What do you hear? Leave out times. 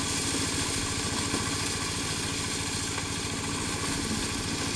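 Motorised corn sheller running steadily, its small engine and threshing drum making a continuous drone.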